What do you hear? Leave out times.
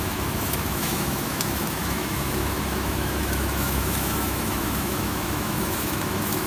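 Commercial gas yakitori grill running steadily, its burners giving a constant rush and hiss, with skewered chicken sizzling over the heat. A few sharp clicks stand out.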